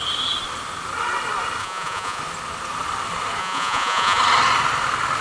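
Street traffic in a jam of motorbikes, with voices mixed in and a brief high whistle-like tone just after the start; the noise swells about three and a half seconds in.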